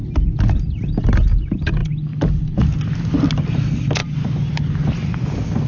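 Irregular clicks and knocks from a fishing rod and gear being handled aboard a kayak, over a steady low hum.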